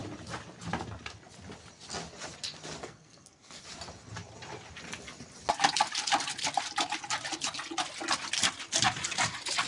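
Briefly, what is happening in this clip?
Hands scraping and spreading loose dry soil over an earth floor.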